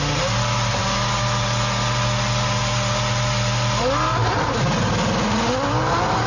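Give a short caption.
Formula One Ferrari V10 engine held at a steady note while the car sits for its pit stop.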